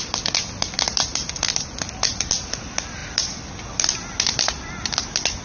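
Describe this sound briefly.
Popcorn kernels popping in an uncovered frying pan on a portable gas stove.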